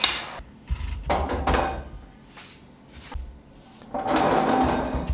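Heavy iron kadai shifted and set down on a gas stove, metal scraping and knocking against the pan support in three bouts, the longest near the end.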